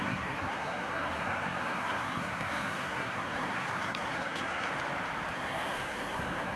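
Steady city road-traffic noise, an even, unbroken hiss and rumble, with a faint click a little after three and a half seconds in.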